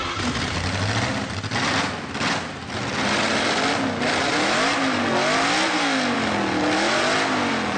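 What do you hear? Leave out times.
Porsche 804 Formula 1 car's air-cooled 1.5-litre flat-eight blipped hard over and over.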